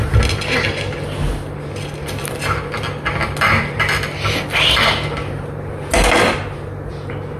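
Knife scraping and prying along the seams of a durian's spiky husk on a ceramic plate, in a string of short scrapes and cracks. A louder clatter near the end, about six and a half seconds in.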